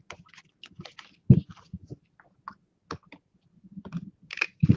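Trading cards in rigid plastic holders clicking and tapping against one another and on a tabletop as they are sorted by hand, with a louder knock about one and a half seconds in and two more near the end.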